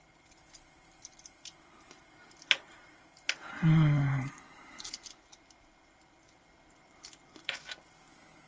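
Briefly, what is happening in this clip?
Small scattered metallic clicks and ticks of a stainless steel watch bracelet's links being flexed and worked by hand to straighten a kink.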